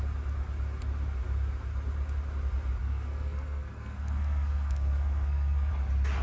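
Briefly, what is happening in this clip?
BMW Z3 2.8i's straight-six engine idling with a steady low rumble.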